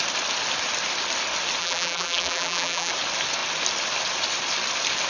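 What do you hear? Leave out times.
Chicken and tomato gravy in a pot on high heat, sizzling and bubbling steadily with fine crackles as it reduces.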